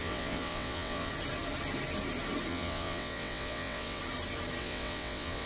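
Water running steadily in a tiled shower room, an even, unbroken rush of noise.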